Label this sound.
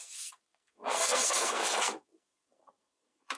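magnetic balls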